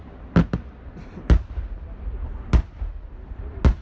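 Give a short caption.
Aerial fireworks shells bursting in a series of sharp bangs.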